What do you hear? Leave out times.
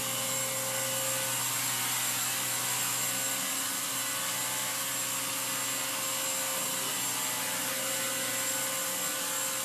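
Align T-Rex 250 SE micro electric RC helicopter hovering: the steady whine of its electric motor and drivetrain over the whir of the rotor blades.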